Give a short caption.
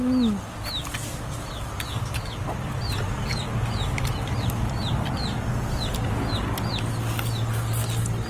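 Chickens clucking and cheeping.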